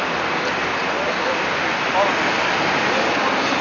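Steady outdoor background noise with faint distant voices; a brief voice calls out about two seconds in.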